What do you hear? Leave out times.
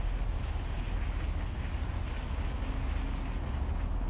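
Steady low wind rumble buffeting the microphone as the camera moves along a dirt trail.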